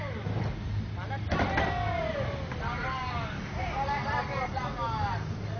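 A person's voice, with pitch rising and falling, over a steady low vehicle rumble. There is one sharp knock about one and a half seconds in.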